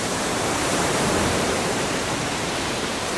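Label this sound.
wind and sea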